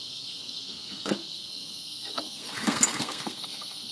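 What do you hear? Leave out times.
Toro Recycler mower's 190cc Briggs & Stratton 675-series engine pull-started.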